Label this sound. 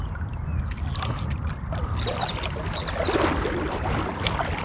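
river water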